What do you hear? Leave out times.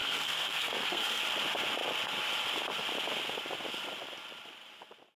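Small fishing boat's tiller-steered outboard motor running steadily under way, mixed with wind on the microphone and water rushing past the hull.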